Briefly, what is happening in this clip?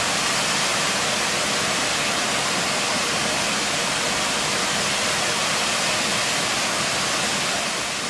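Discoloured, foamy wastewater pouring from a drainage pipe outfall into a river: a steady rushing splash of falling water.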